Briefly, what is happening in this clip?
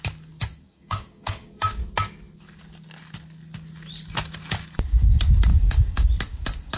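Firewood being split with a broad blade.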